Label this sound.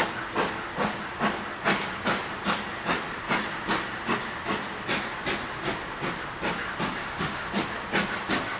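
steam locomotive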